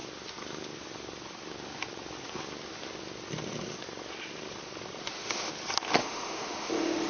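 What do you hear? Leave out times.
Domestic cats purring close up, a steady pulsing rumble.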